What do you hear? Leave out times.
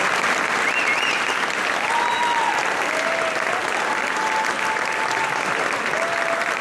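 Concert audience applauding, dense clapping with a few voices calling out.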